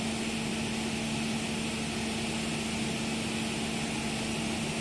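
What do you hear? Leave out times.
Diesel engine of a stationary passenger train idling, a steady hum and drone.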